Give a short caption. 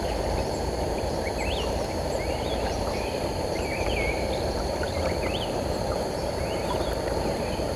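River ambience heard from a kayak: a steady low rush of water and wind noise.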